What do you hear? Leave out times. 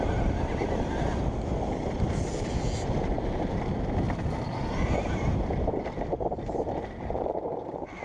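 A KTM Freeride E electric dirt bike ridden over a rough dirt trail, heard from an on-board camera: loud wind and ground rumble on the microphone, with a faint high motor whine that comes and goes.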